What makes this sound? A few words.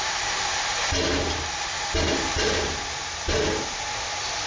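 steam locomotive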